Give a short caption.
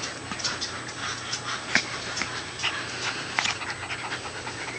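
Samoyed puppy panting right at the microphone, with many short clicks and rubs scattered through as its mouth and fur brush against the phone.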